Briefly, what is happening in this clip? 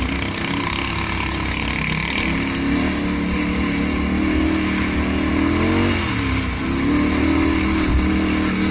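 Can-Am Outlander ATV engine revving up and down under race load, with repeated rises and falls in pitch and frequent thumps and wind buffeting on the microphone.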